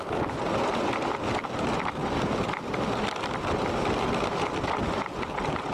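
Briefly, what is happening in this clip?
Wind rushing over the microphone of a camera on a moving bicycle, a steady loud noise that drops out briefly a few times.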